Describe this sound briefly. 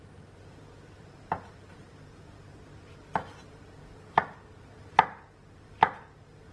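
Chef's knife slicing shiitake mushrooms on a wooden cutting board.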